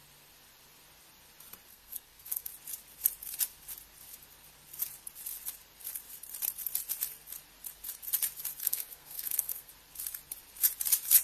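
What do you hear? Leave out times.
Plastic 3x3 speed cube being turned fast in a timed solve.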